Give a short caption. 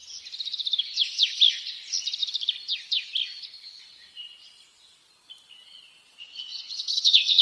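A songbird singing.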